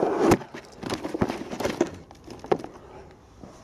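Handling noise: a rustling burst with a sharp click at the start, then several scattered light clicks and knocks that fade out, as equipment and the camera are moved about.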